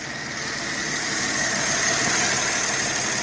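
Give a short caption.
Mercedes-Benz M112 3.2-litre V6 idling steadily with the bonnet open, with a faint high whine over the engine note. It grows louder and quieter several times without stopping.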